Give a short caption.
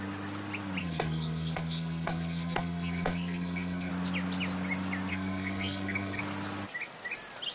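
Cricket bat knocking a wooden stump into the ground.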